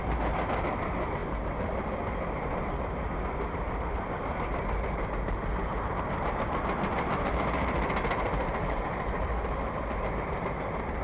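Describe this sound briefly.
Freight train of tank cars rolling past close by: a loud, steady rumble of steel wheels on rail with rapid clattering clicks.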